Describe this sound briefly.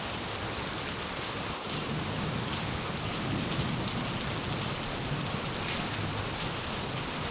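Steady rain falling, with low rolls of thunder.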